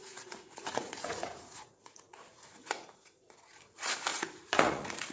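Plastic packaging rustling and crinkling as it is handled, with a few small clicks and knocks; the rustling gets louder about three and a half seconds in.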